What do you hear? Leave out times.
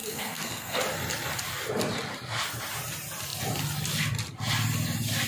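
Silver paint being sprayed onto a cast starter-motor housing, hissing in several short bursts.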